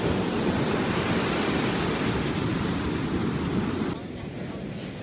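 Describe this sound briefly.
Ocean surf breaking on a sandy beach.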